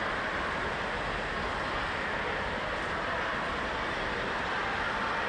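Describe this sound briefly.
Steady, even din of an indoor water park hall: running and splashing water from the pools and play structure mixed with the noise of a large crowd.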